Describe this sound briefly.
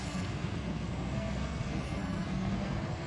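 Street traffic: a steady rumble of vehicle engines running close by, with a low engine hum.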